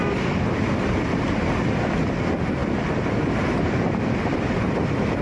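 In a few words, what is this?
car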